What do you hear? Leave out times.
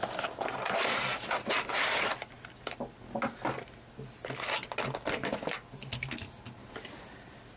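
Cardboard box and plastic tray being handled as a small diecast toy truck is slid out of its packaging: irregular rustling, scraping and clicks.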